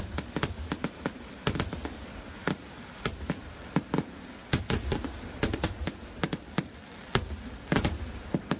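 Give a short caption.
Kerala temple-festival fireworks (vedikettu) going off.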